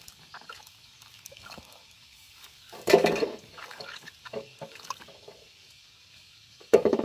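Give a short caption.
Water sloshing and small splashes as apples and oranges are rubbed and turned by hand in a bucket of water.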